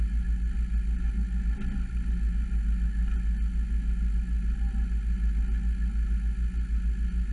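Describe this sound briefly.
Single piston engine and propeller of a Diamond DA-40 NG light aircraft, an Austro AE300 turbo-diesel, running steadily at low taxi power, heard from a camera mounted outside the airframe.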